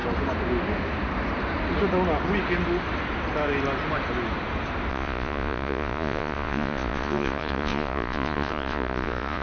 Cetatuia Park, Cluj-Napoca, Rumänien - Cluj, hillside monument view
On a hill nearby a socialistic monument viewing the city. The noise scape of the downhill city and some visitors talking.
Soundmap Fortess Hill/ Cetatuia - topographic field recordings, sound art installations and social ambiences
Cluj-Napoca, Romania, November 2012